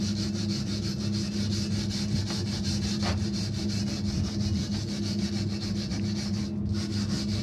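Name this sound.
chipping hammer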